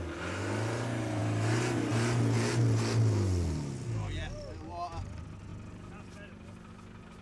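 Land Rover Defender's 200Tdi 2.5-litre four-cylinder turbodiesel revving hard, its pitch swinging up and down, for about four seconds, then dropping back to a quieter idle. The engine is running again after swallowing water in a deep wade, with its exhaust blowing steam.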